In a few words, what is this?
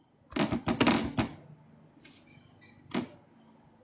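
knocking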